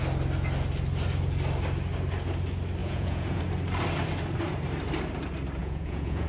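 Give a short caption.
A fishing boat's engine running with a steady low hum, overlaid by irregular knocks and clatter and a rushing noise from work on deck.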